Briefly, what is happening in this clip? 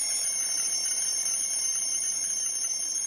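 Stovetop kettle whistling, one shrill steady tone that wavers slightly in pitch.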